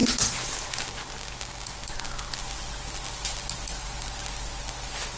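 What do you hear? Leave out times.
Computer mouse clicking.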